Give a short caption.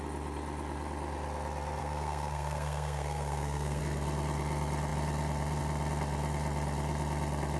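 A 2016 Camaro SS's 6.2-litre LT1 V8 idling steadily after a cold start, heard through the NPP dual-mode exhaust in Tour mode, with two of its valves closed.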